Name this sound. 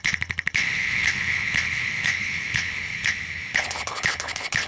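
clicks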